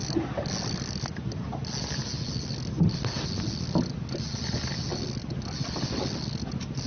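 A fishing reel being wound steadily, its gears whirring, as a hooked fish is reeled in on a bent rod. One sharp click comes about three seconds in.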